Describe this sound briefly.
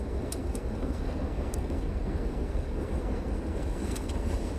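Steady low rumble of wind buffeting the microphone outdoors, with a few faint clicks scattered through it.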